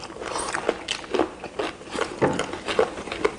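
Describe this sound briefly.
Several people biting into and chewing sauce-glazed roast chicken legs close to the microphones, a dense run of bites and chews.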